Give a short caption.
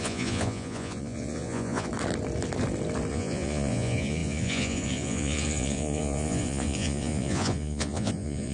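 Battery-powered Railking toy train running on its track on a nearly flat battery: a steady running rumble with wheel rattles and clicks as the locomotive and carriages roll close past.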